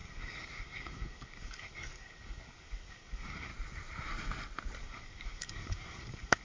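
Footsteps and brushing through branches as someone clambers over river stones through streamside brush, with a mountain stream rushing steadily. A couple of sharp clicks come near the end.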